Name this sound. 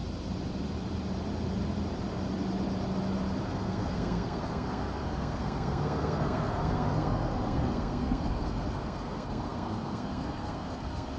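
cicadas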